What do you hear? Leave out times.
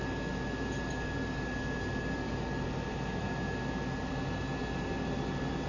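Heavy engine running steadily under load with a constant whine over it, typical of a rotator wrecker's engine and hydraulics working while an overturned mixer truck is winched upright.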